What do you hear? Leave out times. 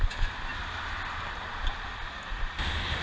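Steady rumble and hiss of road traffic and wind heard from a moving bicycle.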